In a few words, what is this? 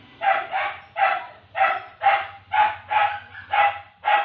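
dog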